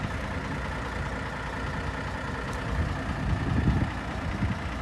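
An engine idling steadily in the open, with louder low rumbles about three to four seconds in.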